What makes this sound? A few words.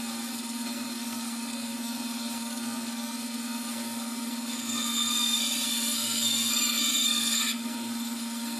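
bandsaw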